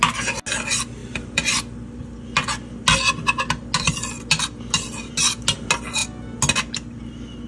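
Metal spoon stirring melting vegetable shortening in a stainless steel saucepan, scraping and clinking irregularly against the bottom and sides of the pan, over a steady low hum.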